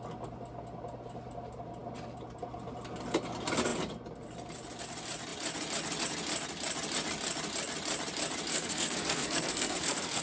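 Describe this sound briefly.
Outsole stitching machine sewing a boot's sole to its welt.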